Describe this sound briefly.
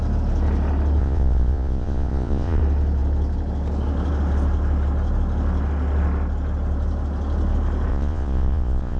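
An engine idling steadily, a loud, low, even drone.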